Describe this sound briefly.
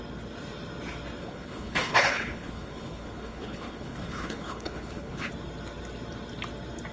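Wooden spatula stirring chicken pieces in a thick marinade in a nonstick frying pan: scattered knocks and scrapes against the pan.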